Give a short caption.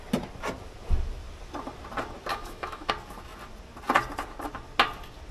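Scattered light clicks and knocks of hands working on parts inside the machine.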